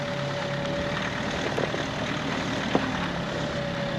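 Mahindra Thar engine running steadily at low revs as the 4x4 crawls slowly across rough grass. There is one sharp click about three seconds in.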